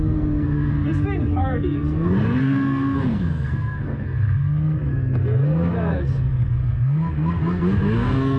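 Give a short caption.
Snowmobile engine being ridden hard on and off the throttle.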